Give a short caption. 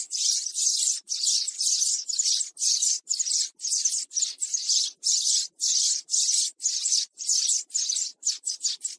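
House sparrow chirping: a continuous, rapid series of short chirps with only brief gaps between them.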